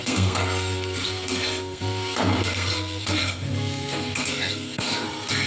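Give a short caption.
Soya chunks stir-frying in mustard oil in a metal kadai, with a sizzle, as a metal spatula scrapes and knocks against the pan again and again to toss them.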